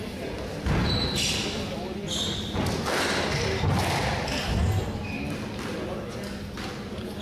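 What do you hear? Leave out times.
Squash rally.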